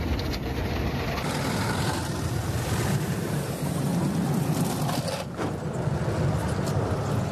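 Automatic tunnel car wash working over a car, heard from inside the car: a loud, steady rush of water and machinery noise with a heavy low rumble.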